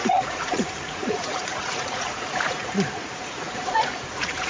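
Shallow river water swishing and splashing around the legs of someone wading across, with a couple of small splashes later on.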